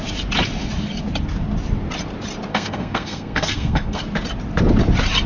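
Steel mason's trowel scraping and spreading wet mortar along the top of a stone wall, a series of short rasping strokes, the loudest about four and a half seconds in.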